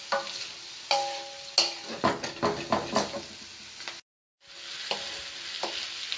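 Julienned carrots sizzling in hot oil in a metal wok while a wooden spatula stirs them, scraping and knocking against the pan; a few knocks leave the pan ringing briefly. The sound cuts out for a moment just after halfway.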